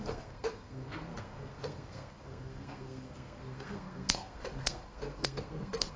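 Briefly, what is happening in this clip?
Suspended metal balls of a ballistic dynamometer striking each other.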